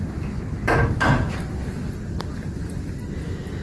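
Two short knocks about a third of a second apart, about a second in, followed by a fainter click, over a steady low room hum.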